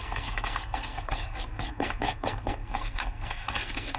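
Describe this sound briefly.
Wooden paint stir stick stirring marine epoxy in a paper plate: irregular scraping and ticking of the stick against the plate.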